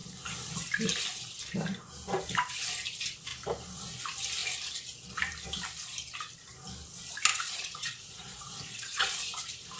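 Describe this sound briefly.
Raw rice being washed by hand in a pot of water: fingers stir and rub the grains, a gritty swishing with many small splashes.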